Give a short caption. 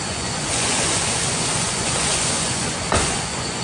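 A machete chopping into a bamboo stalk.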